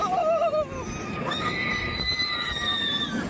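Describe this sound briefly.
Inverted roller coaster train running through the course, a steady loud roar of wheels on track and rushing wind. Riders scream over it.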